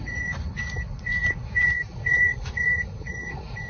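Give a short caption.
A Toyota Corolla's dashboard warning chime beeping evenly over and over, a single high tone, while the driver's door stands open.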